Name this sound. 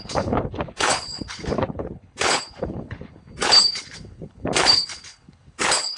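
handgun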